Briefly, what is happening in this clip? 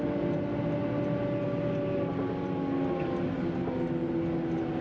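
Cat 906M compact wheel loader running steadily while plowing snow, with a droning whine whose pitch drifts up and down several times as the machine works.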